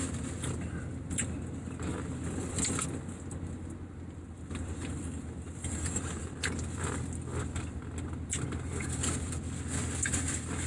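A person chewing a mouthful of steak wrap, with a few short sharp clicks and smacks scattered through, over a low steady hum of a car interior.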